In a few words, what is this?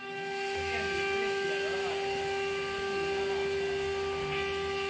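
CNC router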